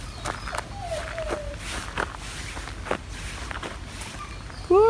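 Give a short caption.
Footsteps on a gravel road, a person walking away at an irregular pace.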